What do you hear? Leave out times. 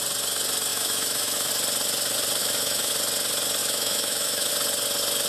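Stuart S50 single-cylinder model steam engine running fast on compressed air at its first start-up.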